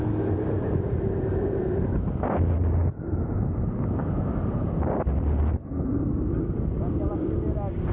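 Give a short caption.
Honda XR 200's single-cylinder four-stroke engine running under way, its pitch rising and falling with the throttle, under heavy wind rush on the microphone.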